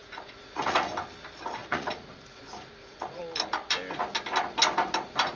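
Steel locking hitch pin pushed through a trailer-hitch receiver and ball-mount shank: a run of metal clicks, scrapes and knocks as the pin is worked into place.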